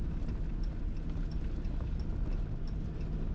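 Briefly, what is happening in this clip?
Steady low rumble of a loaded truck driving at highway speed, heard from inside the cab: engine and tyre noise.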